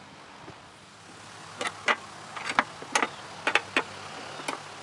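Hammer tapping a nail into wood: about ten quick, sharp, unevenly spaced strikes over a low steady hum.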